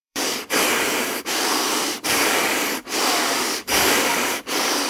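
A person breathing in and out through the mouth and nose in quick, even succession, each breath a little under a second long with brief pauses between. The breathing starts a moment after silence.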